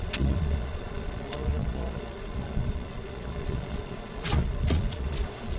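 Steady low rumble with a few sharp knocks and clatters on a fishing boat, loudest in a cluster about four and a half to five and a half seconds in.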